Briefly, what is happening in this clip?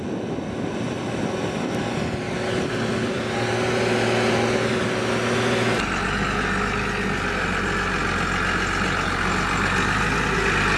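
Hürlimann Elite 135 tractor's diesel engine running steadily under load as it pulls a mounted plough through the soil.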